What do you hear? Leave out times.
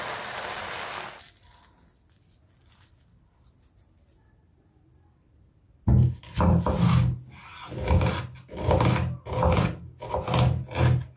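A kitchen knife chopping onion on a wooden cutting board.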